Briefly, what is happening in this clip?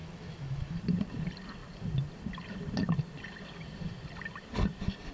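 Muffled underwater sound picked up through a sealed plastic Tupperware camera housing.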